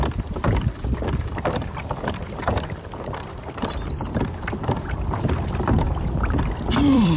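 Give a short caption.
Pedal-drive fishing kayak under way.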